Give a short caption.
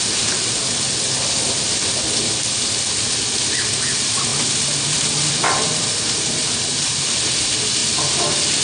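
Chopped meat sizzling steadily on a Blackstone propane flat-top griddle, with a few faint ticks.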